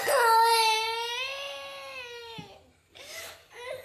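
A young child's loud, drawn-out wail, one high, steady, unbroken cry lasting about two and a half seconds, then a few fainter whimpering sounds.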